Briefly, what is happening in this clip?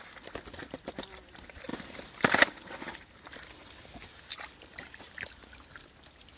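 Wet mud and muddy water being worked by hand in a perforated plastic basket over a bucket: sloshing, dribbling and splashing, with many small knocks and clicks.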